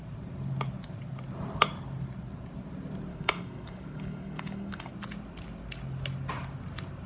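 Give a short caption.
Thick cake batter pouring and plopping into an aluminium tube pan, with a few sharp clicks.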